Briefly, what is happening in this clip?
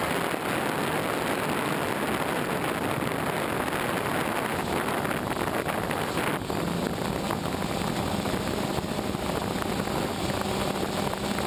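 DJI Phantom quadcopter's motors and propellers whirring steadily in flight, heard from the camera mounted on the drone itself: a dense rush of noise with a faint hum underneath that wavers slightly in pitch.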